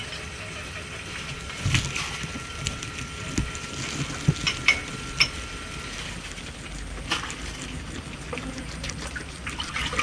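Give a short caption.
Guinea pig chewing and snipping fresh grass blades: irregular crisp snaps and crunches, sometimes several in quick succession, over a faint steady hum.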